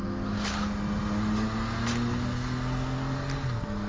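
Yamaha MT-09 Tracer's three-cylinder engine pulling under acceleration, its pitch rising slowly, with a brief dip near the end as the rider changes gear. Wind rumble on the helmet-camera microphone runs underneath.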